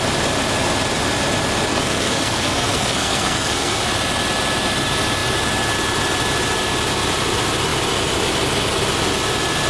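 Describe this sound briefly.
Helicopter cabin noise in flight: the steady, dense sound of the turbine and rotors with a thin, high, steady whine on top.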